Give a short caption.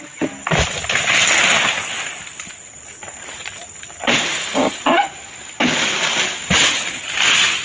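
Long-pole harvesting sickle hacking at an oil palm crown: irregular sharp chops and cracks, with bursts of rustling and swishing as fronds are cut and fall. A steady high insect drone runs underneath.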